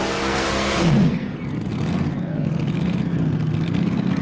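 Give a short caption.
Pulling truck's engine run hard under load.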